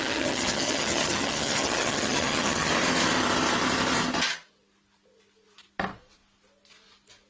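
1958 Little Wonder hedge trimmer's 1 hp Ohlsson & Rice two-stroke engine running loud and steady just after a pull start, then cut off abruptly a little before four and a half seconds in as a thumb blocks its air intake. A single short knock follows about a second and a half later.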